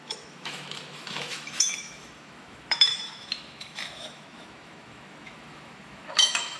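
Several sharp metallic clinks, each with a brief ring, as the metal saddle extension of a floor jack and its Allen wrench knock together while being handled. The loudest clank comes near the end.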